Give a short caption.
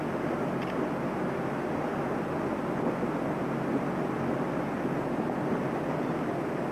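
Steady rush of wind on the microphone and water moving past a tour boat under way.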